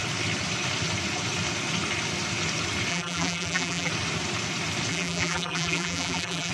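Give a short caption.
Whole tilapia shallow-frying in hot oil in a nonstick pan.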